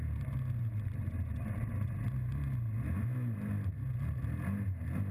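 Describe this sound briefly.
Suzuki Z400 sport ATV's single-cylinder four-stroke engine running under way, close to the microphone, its revs rising and falling repeatedly as it is ridden.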